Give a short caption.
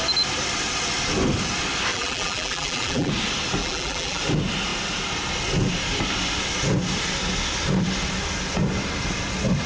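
LMS Stanier 2-6-0 Mogul steam locomotive 42968 starting its train from a standstill. A steady hiss of steam.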